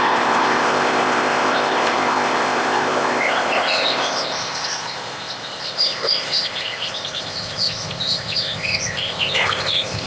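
Steady wind noise, which cuts off about four and a half seconds in and gives way to many small birds chirping and twittering in quick, high notes. A single short click comes near the end.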